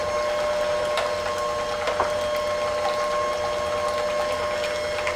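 Electric hand mixer running steadily, its beaters whisking a thin liquid custard mixture of egg yolks and milk in a glass bowl, with a constant motor whine and a few light ticks.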